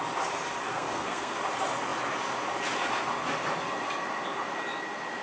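DLR B2007 Stock light-rail train running along the track, heard from inside the carriage: steady rolling noise with a few faint knocks from the wheels on the rails.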